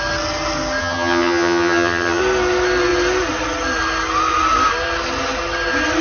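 Electric motors and gearing of Huina RC excavators whining as the booms and buckets move. The pitch steps up and down as the motors start, stop and change speed.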